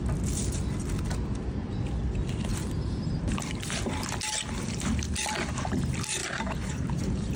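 Wooden pestle knocking and a metal spoon scraping as beef and vegetables are pounded and turned in a clay mortar. The knocks come irregularly from about halfway in, over a steady low rumble.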